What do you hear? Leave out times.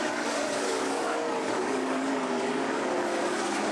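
410 sprint car V8 engines racing on a dirt oval, loud and continuous, the engine note rising and falling again and again as the cars lift and accelerate.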